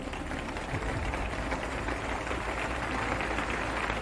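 Live audience applauding, building up over the first second and then holding steady.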